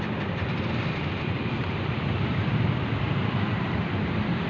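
Large diesel coach engine idling steadily, mixed with street traffic noise.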